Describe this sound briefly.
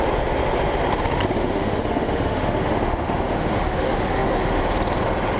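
Go-kart engine running steadily under way, heard close up from a camera mounted on the kart, with the engines of other karts nearby.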